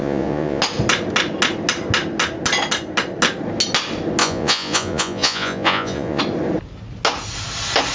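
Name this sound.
quenching blade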